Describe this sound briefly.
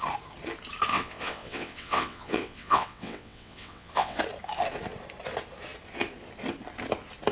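A person biting and chewing chunks of hard white ice: a dense, irregular run of sharp cracks and crunches, with a thicker burst of crunching late on.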